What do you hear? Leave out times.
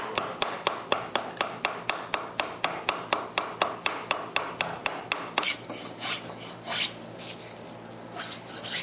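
Hand tools cutting an arch into a wooden board: a run of quick, evenly spaced strokes, among them a mallet tapping a chisel.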